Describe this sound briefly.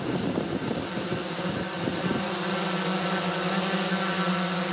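Multicopter drone's electric motors and propellers whirring steadily, as picked up by its onboard camera: a loud, even rush with several steady, slightly wavering tones.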